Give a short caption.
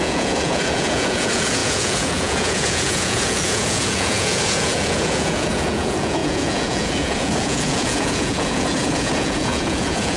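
Freight cars of a mixed freight train (gondolas, covered hoppers, boxcars, tank cars) rolling past at close range. Their steel wheels make a steady, loud, continuous rumble on the rails throughout.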